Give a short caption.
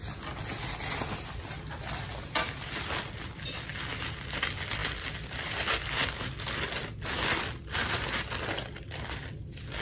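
Tissue paper being unwrapped by hand, crinkling and rustling with a steady run of small crackles.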